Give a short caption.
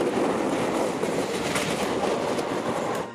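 Passenger train running at speed, heard from its open doorway: a steady rush of wheel and track noise with occasional sharp clicks.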